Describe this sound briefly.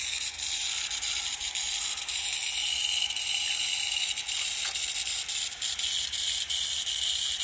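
Fine water spray hissing steadily as it falls through the leaves of a shrub and onto wet parrots. A few soft low bumps and faint clicks come through it.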